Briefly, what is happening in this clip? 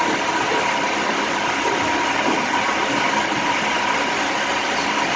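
Glass-bottom boat's engine running with a steady drone and water moving against the hull, heard from on board, with a thin high hum that holds steady.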